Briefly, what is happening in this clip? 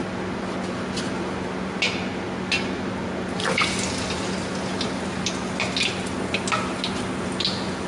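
Hot oil in a deep skillet frying coated chicken wings.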